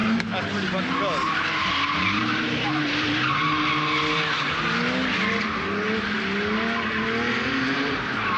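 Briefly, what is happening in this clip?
Drift cars sliding with their tyres squealing, engines revving up and dropping back again and again as they are held sideways through the turns.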